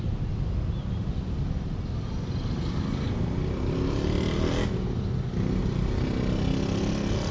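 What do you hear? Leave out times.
A motor vehicle passing.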